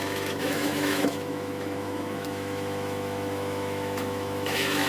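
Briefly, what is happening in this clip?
Electric forage chopper running with a steady motor hum, its blades breaking into bursts of chopping and shredding each time plant stalks are pushed into the hopper, several times over.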